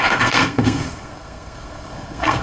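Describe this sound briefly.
Handling noise from hands working insulated wires against a small slide switch.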